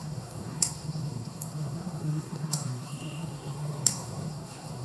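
Computer mouse buttons clicking faintly several times, roughly a second apart, over a low steady hum, as pivot-table fields are picked up and dropped.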